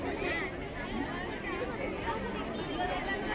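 Many people talking at once: a steady chatter of overlapping voices, with no single speaker standing out.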